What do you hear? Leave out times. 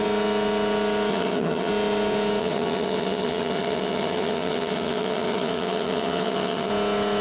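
A small electric polishing pen abrading solder on a phone motherboard, a steady gritty rubbing.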